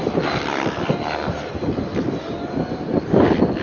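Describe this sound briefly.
Electric RC 3D helicopter flying aerobatics at a distance. The rotor blades' whoosh swells and fades as it manoeuvres, with a faint high motor whine over it.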